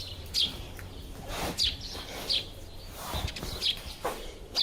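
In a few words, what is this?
bird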